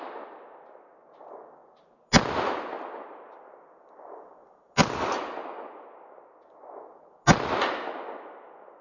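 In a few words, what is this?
revolver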